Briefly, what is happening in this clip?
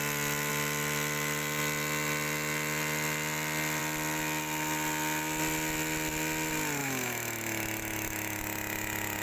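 The small engine of a Kawasaki backpack power sprayer is pull-started and catches at once.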